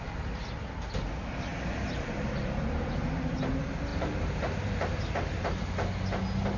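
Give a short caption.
A vehicle's steady low rumble.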